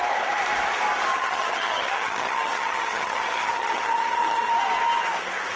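Audience applauding and cheering, slowly dying down.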